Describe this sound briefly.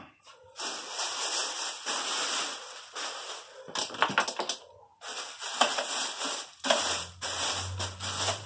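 Thin clear plastic bag crinkling and rustling as it is handled and pulled over a small boxy stereo unit, with many sharp crackles.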